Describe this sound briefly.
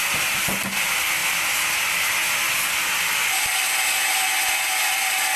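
Band sawmill running with a steady mechanical whine.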